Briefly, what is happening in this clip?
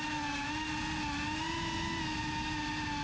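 GEPRC CineLog35 cinewhoop's brushless motors and ducted propellers in flight, heard through the onboard GoPro.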